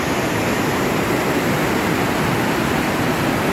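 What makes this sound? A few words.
river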